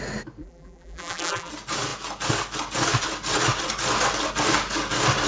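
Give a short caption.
Raw red beet grated on the coarse side of a metal box grater.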